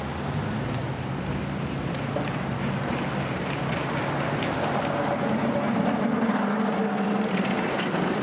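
San Francisco cable car approaching and rolling close past on its rails, over a steady din of street traffic; the noise grows a little louder as it nears.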